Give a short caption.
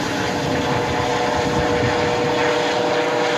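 Air ambulance helicopter flying overhead as it climbs away after takeoff.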